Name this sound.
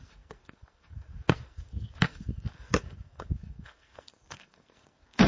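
basketball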